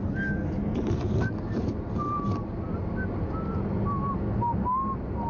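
Car interior road and engine noise while driving: a steady low hum and rumble. A string of short, high single-pitched notes comes and goes over it.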